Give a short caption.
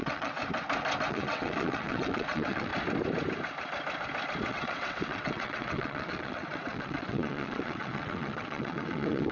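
Kubota ZT155 single-cylinder diesel engine of a two-wheel walking tractor running steadily under load while it hauls a trailer through deep mud.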